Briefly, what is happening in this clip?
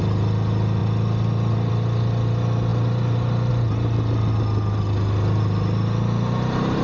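Ducati DesertX's 937 cc V-twin engine running steadily under way, with wind noise over the microphone.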